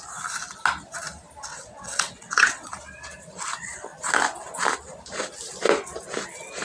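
Close-miked crunching and chewing: a person biting into hard, crumbly brick-red chunks that look like baked clay. A handful of sharp crunches, the loudest about a half, two and a half and five and a half seconds in, stand out between softer chewing.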